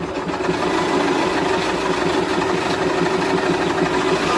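BERNINA sewing machine running steadily, stitching through quilt layers with a fast, even needle rhythm.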